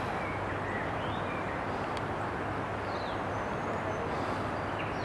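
Steady outdoor background hush with faint, brief chirps of small birds scattered through it.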